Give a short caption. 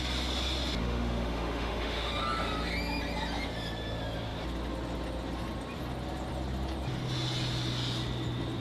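Foundry machinery running with a steady low hum.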